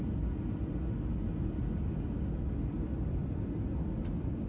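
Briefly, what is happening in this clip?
Airbus A321 passenger cabin during landing.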